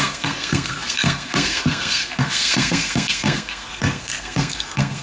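Close-up chewing and mouth sounds of people eating McDonald's fries and a cheeseburger: a steady run of short sharp clicks, about three a second.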